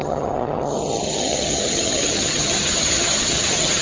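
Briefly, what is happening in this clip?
Waterfall water rushing and splashing.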